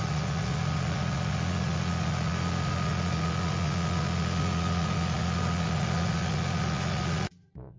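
Massey Ferguson tractor's diesel engine running steadily as the tractor drives slowly, with a steady hiss over the engine note. It cuts off abruptly near the end.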